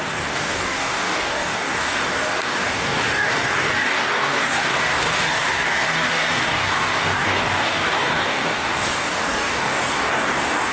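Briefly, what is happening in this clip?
Road traffic: a steady wash of vehicle engine and tyre noise that swells and fades as vehicles pass.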